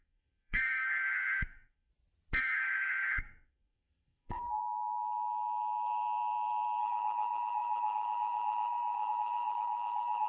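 Emergency Alert System tornado warning: three short data bursts of the SAME header, about a second apart, then after a pause the steady two-tone attention signal, which cuts off with a click near the end.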